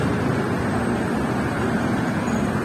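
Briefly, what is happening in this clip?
Steady street traffic noise: a dense, even rumble of vehicles with no single one standing out.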